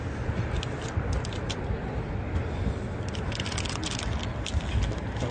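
Wind buffeting the microphone in a steady low rumble, with many irregular sharp clicks and rattles over it.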